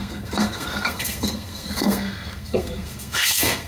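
Light knocks and clinks as a rubber V-belt and hands touch the steel mower deck and its pulleys while the belt is routed around them, about one knock every half to one second. A short rush of noise comes near the end.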